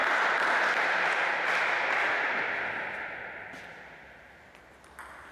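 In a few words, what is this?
table tennis rally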